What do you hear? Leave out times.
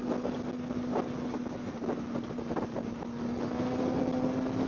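Sport motorcycle engine running at highway speed under a steady rush of wind on the microphone.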